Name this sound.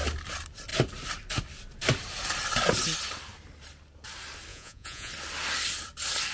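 scraping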